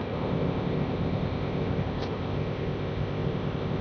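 Steady low hum with a hiss of background noise, with a faint tick about two seconds in.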